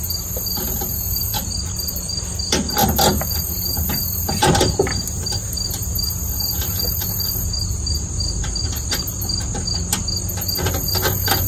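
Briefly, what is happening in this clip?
Ratchet wrench clicking in short runs as a nut is tightened onto the starter solenoid's battery-cable terminal.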